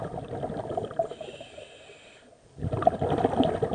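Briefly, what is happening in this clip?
Scuba breathing through a regulator heard underwater.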